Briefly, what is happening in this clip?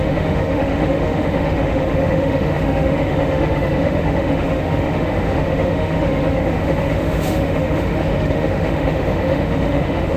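Engine of a MAN NG313 articulated city bus running steadily, heard inside the passenger cabin as an even hum that holds one pitch without revving up or down.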